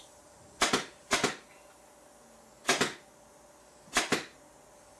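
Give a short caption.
Pneumatic upholstery staple gun firing staples one at a time through black dust-cover cloth into the seat frame.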